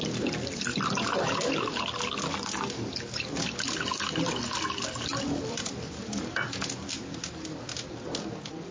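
Water trickling and dripping, with scattered small clicks, slowly fading away to silence near the end.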